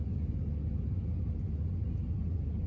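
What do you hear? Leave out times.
Steady low rumble inside an Airbus A319's cabin on approach, with flaps extended: engine and rushing-air noise heard from a seat over the wing.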